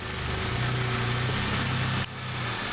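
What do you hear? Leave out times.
Suzuki Samurai's four-cylinder engine running at low revs as the truck crawls over rough trail, with a couple of sharp knocks. The sound breaks off and picks up again abruptly several times.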